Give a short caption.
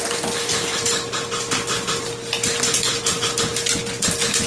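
Litter of puppies suckling from their mother dog: rapid, irregular wet clicking and smacking.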